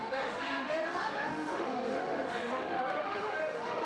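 Indistinct chatter of many people talking at once around dining tables, with voices overlapping at a steady level and no single speaker standing out.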